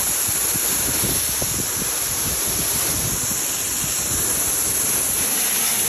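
Water spraying steadily from a hose spray attachment onto a pickup truck's wet painted metal body, with wind buffeting the microphone.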